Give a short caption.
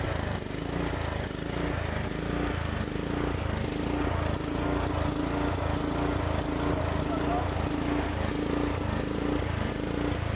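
Brand-new electric-start petrol generator engine on its first start.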